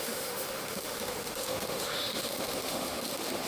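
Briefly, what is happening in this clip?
LGB garden-scale model train, an electric locomotive of the Rhaetian Railway Ge 4/4 III type hauling sliding-wall wagons, running on outdoor track.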